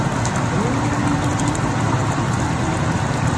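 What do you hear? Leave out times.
Chicken curry bubbling and simmering in a pot, a steady crackly hiss like rain.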